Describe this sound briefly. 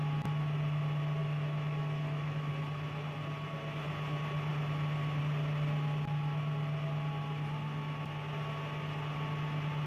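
Loud, steady mechanical drone of an engine or motor running at a constant pitch, with a fainter high whine above it.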